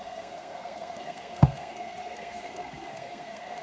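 A single dull thump about one and a half seconds in as the gold pocket watch is handled, over the faint, rapid, even ticking of its going movement and a steady low hum.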